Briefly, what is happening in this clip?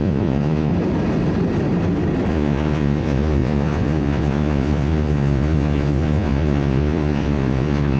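Covered hopper cars of a freight train rolling past: steel wheels running on the rails.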